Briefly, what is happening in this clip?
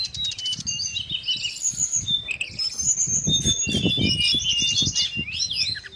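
Caged tledekan laut (blue flycatcher) singing a fast, continuous run of high chirps and twittering phrases.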